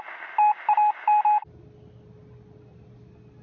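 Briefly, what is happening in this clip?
Telephone dialing tones.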